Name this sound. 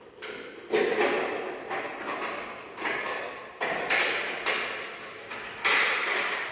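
kitchen utensils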